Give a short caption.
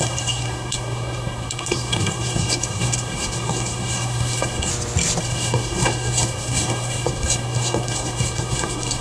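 Scattered light clicks, taps and rustles of hands handling small metal carburetor parts, gaskets and a plastic parts bag on a bench, with a few sharper clicks, over a steady low hum.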